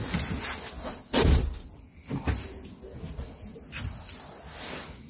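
Foam dinette cushions being lifted off and handled: scattered soft knocks and rubbing, with one heavy thump about one and a half seconds in.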